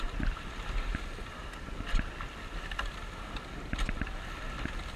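Coxed rowing eight at race pace: sharp knocks about once a second from the sweep oars working in their oarlocks, over a steady rush of water along the hull and some wind on the microphone.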